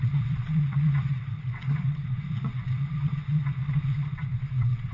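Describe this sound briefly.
Steady low rumble of strong wind and water aboard a motorboat underway or holding station in choppy water, with a few faint knocks.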